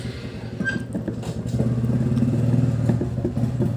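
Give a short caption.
KUKU K-80/81 portable amplifier speaker playing audio through its loudspeaker, a dense sound with steady low droning tones that comes on abruptly and cuts off abruptly.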